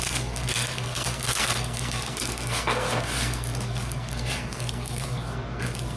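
Light handling noise from a diamond-painting canvas: scattered faint clicks and crinkles, more of them in the first half, over a low steady hum.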